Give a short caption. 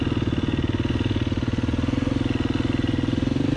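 Dirt bike engine running steadily, its revs rising and falling again and again with the throttle, the sound of riding a trail.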